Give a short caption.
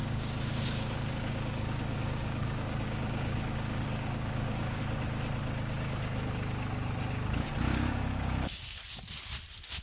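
Compact tractor engine idling steadily.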